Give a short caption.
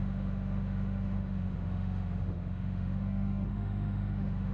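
Diesel engine of a small Komatsu crawler bulldozer running hard as it works dirt.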